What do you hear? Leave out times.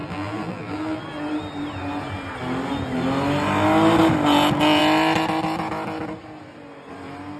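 BMW E30's engine held at high revs as the car spins in circles, with tyres screeching against the tarmac.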